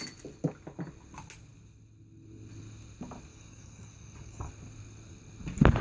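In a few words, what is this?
revolver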